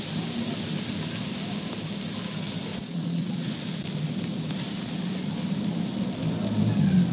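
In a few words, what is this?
frying food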